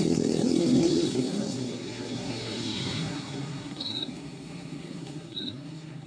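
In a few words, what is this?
vehicle engine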